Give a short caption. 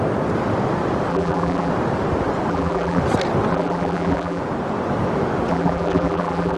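Steady rushing of a shallow river flowing over rock ledges and small falls, with a few faint clicks.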